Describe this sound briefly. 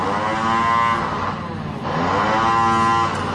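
A person imitating a cow, making long, drawn-out moos.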